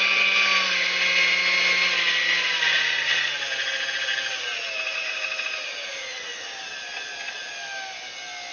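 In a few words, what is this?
mixer motor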